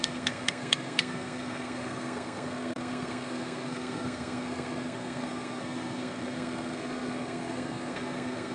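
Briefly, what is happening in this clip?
Hammer striking a steel punch against a wheel loader's steel wheel hub.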